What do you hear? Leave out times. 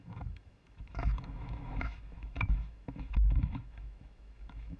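Handling noise on a helmet-mounted action camera as the helmet is taken off and turned over: irregular knocks, bumps and rubbing.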